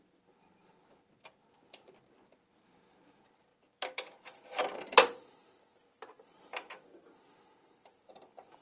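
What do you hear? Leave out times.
Hands handling graphics cards and power cables inside a PC case: scattered clicks, knocks and rubs of plastic and metal, with short pauses between them.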